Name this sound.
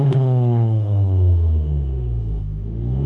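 car exhaust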